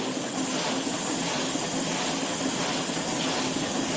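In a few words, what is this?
stamping press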